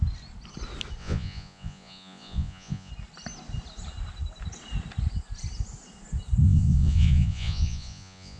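Wind buffeting the microphone in uneven gusts, strongest at the start and again about six and a half seconds in, while small birds chirp and call in the surrounding bush.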